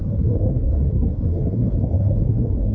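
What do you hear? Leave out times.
BMW R1250GS Adventure's boxer twin engine running steadily as the motorcycle rolls along.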